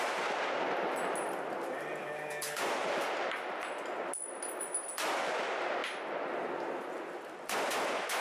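M1 Garand rifle in .30-06 firing a slow string of single shots, about five, each followed by a long echo; the last two come closer together near the end.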